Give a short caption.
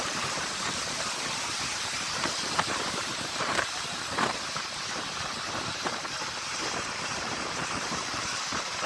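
Wind rushing over a microphone held outside the window of a moving bus, over the rush of traffic on a wet road, with frequent louder gusts.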